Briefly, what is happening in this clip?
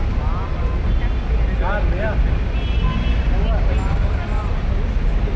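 City street ambience: a steady low traffic rumble with car horns honking now and then, and voices of passers-by chattering.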